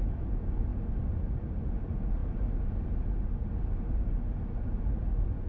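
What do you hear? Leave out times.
Car driving steadily at road speed: a continuous low rumble of tyres, engine and wind.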